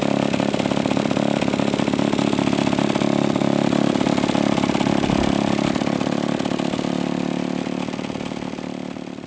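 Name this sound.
engine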